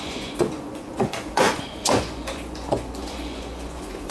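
Hands working on a dryer's bare sheet-metal top frame while its screws are taken out: a string of sharp clicks and light metal knocks, about seven in all, the loudest a little under one and a half seconds in.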